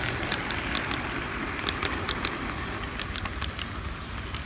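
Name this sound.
model train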